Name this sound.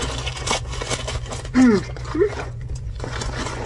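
plastic bag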